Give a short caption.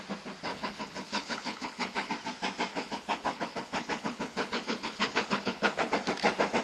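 Steam locomotive 70013 Oliver Cromwell, a two-cylinder BR Standard Britannia 4-6-2, working a passenger train with a fast, even beat of exhaust that grows from faint to loud as it approaches.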